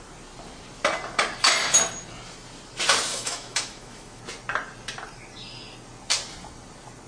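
Irregular sharp knocks and clatters, about ten of them, as a bundle of thin wooden strips is handled against the metal frame and pneumatic clamps of an arch-bending press. The sharpest come in a quick cluster around a second in.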